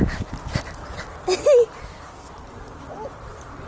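A dog lets out one short, high yelp about one and a half seconds in, after a second of rustling and crunching from paws and feet on wood-chip mulch.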